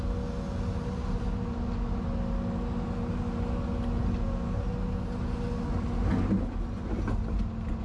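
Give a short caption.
Excavator's diesel engine and hydraulics running steadily, heard from inside the cab, with a steady whine over a low rumble as the arm swings the empty bucket.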